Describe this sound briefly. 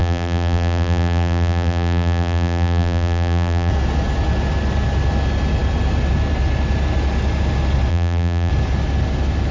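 Helicopter in flight heard from inside the cabin: a loud, steady drone of rotor and engine with a deep hum underneath and a few steady whining tones.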